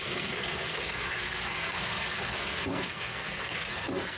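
Water pouring out in a steady rush, with two short knocks about three and four seconds in.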